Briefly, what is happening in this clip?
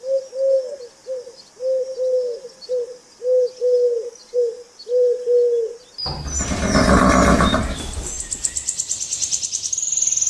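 A run of farm-animal sounds.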